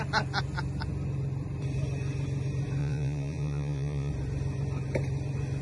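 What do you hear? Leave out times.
Off-road 4WD engine running at low speed with a steady low note.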